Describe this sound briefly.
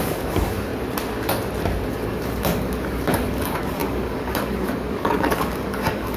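Scissors cutting open a taped cardboard carton along its top edge: a series of sharp, irregular snips and crunches.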